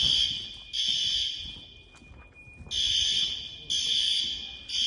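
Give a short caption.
System Sensor L-Series fire alarm horns sounding the temporal-three evacuation pattern.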